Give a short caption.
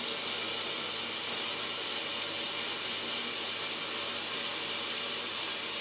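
Sandblaster nozzle hissing steadily as it blasts abrasive onto York stone through a rubber resist stencil, deep-engraving the stone, with a steady low hum underneath.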